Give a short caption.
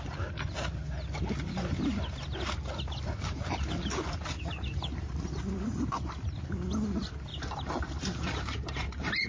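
Several young dogs eating together from a metal bowl, with occasional sharp knocks as the bowl is jostled.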